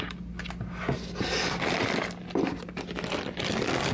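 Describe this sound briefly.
Close handling noise on a desk: irregular clicks and taps as hands type on a computer keyboard and pick up a small SD card reader.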